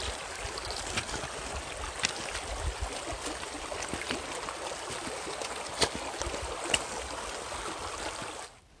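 Shallow mountain creek babbling over rocks and pebbles: a steady rush of water with small splashes and trickles. It stops abruptly near the end.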